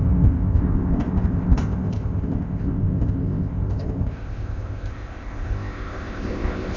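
City bus engine running, heard from inside the passenger cabin as a steady low drone with a hum. About four seconds in it gives way to a quieter outdoor sound of the bus idling at the kerb.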